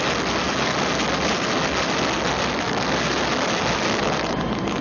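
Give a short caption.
Loud, steady rush of wind buffeting the microphone, mixed with the whir of a zipline trolley running along its steel cable during a fast descent.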